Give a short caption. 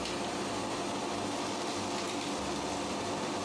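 Canister vacuum cleaner running steadily while its hose nozzle sucks up wood shavings through a homemade cyclone dust collector, with a couple of faint ticks as chips are drawn in.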